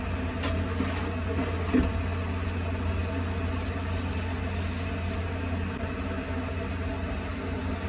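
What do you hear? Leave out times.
Steady low drone of an airliner cabin, heard from the galley. A few light clicks and knocks from handling a cup and spoon.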